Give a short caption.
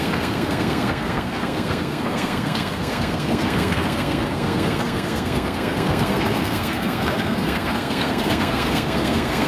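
Loaded peat wagons of a narrow-gauge field railway rolling past, their steel wheels running on the track with a steady, continuous rolling noise.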